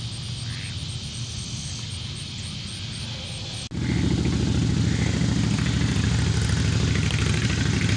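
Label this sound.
duck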